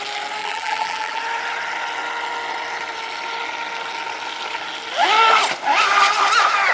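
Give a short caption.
Electric motor of a radio-controlled racing catamaran running on a six-cell battery pack: a steady high whine over a hiss as the hull skims the water.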